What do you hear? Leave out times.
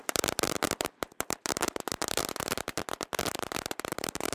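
A 1000-cracker firecracker string (hazaar wali ladi) going off.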